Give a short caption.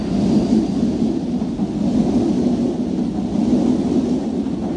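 CPTM series 9500 electric train pulling out: steady electrical tones and a rising motor whine as it starts to move.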